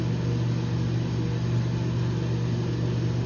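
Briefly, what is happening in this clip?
A steady low mechanical hum at an even level, unchanging throughout, with no other distinct sounds.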